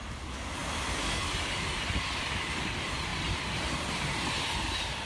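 Passenger train running through a station at speed on the main line: a steady rush of air and wheels on rail, with some clatter from the wheels. It builds over the first second and then holds.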